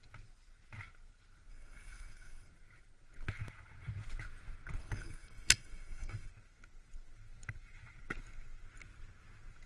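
Skis hissing and swishing through deep fresh powder snow, with wind rumbling on the microphone and scattered knocks and clicks. It gets louder from about three and a half seconds in.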